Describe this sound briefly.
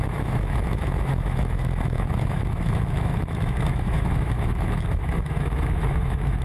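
Turbocharged Arctic Cat Z1 snowmobile's four-stroke three-cylinder engine idling with a steady low rumble.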